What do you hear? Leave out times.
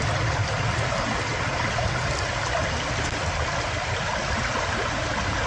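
Shallow creek running over a rocky bed: a steady babble and trickle of water.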